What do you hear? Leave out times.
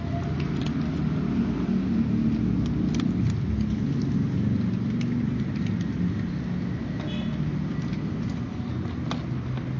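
Two cats eating dry kibble from a plastic container.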